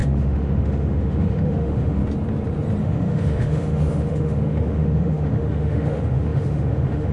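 Heard from inside a moving bus: a steady engine hum and road rumble, with a faint steady whine over it.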